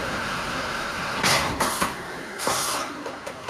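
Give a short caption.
SYP9002 puffed rice cake machine running a cycle with a steady mechanical hum.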